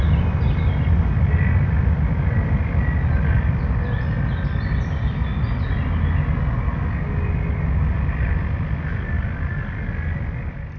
Praha, Lublaňská
broken intercom at house entry
22 June 2011